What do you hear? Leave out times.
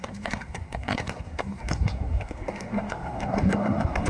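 Quick, irregular footsteps on asphalt, as of someone walking or jogging along the street.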